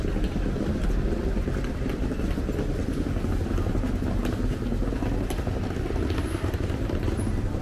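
City street ambience: a steady low rumble with scattered small clicks and knocks.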